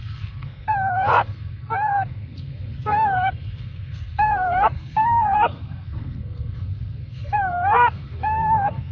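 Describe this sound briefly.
Infant macaque crying: about ten short, high, wavering cries, coming singly and in quick pairs, over a low steady hum.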